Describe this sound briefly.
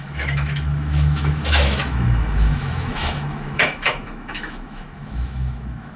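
Workshop handling noises: scattered knocks, clicks and clatter of things being picked up and moved about.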